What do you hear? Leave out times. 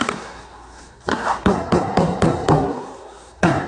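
Hammer tapping a vinyl floor plank down to seat its locking joint where a high spot was felt: a few single knocks.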